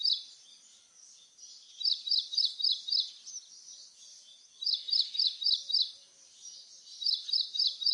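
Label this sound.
bird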